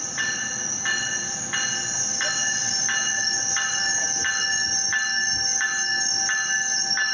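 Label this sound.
train bell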